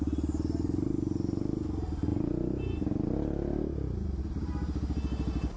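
Sport motorcycle's single-cylinder engine idling close by with a fast, even pulse; the engine note wavers slightly in the middle.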